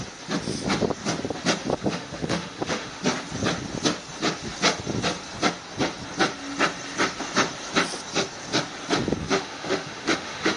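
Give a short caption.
Steam locomotive working hard as it hauls its train away.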